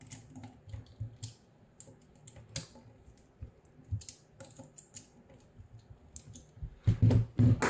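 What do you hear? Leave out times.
Small clicks and knocks of a stepper motor and 3D-printed plastic motor bracket being handled and screwed together with a small screwdriver.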